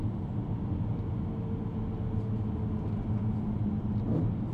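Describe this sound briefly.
BMW E92 M3's 4.0-litre V8 with a Tubi exhaust, heard from inside the cabin, running steadily at low revs in first gear.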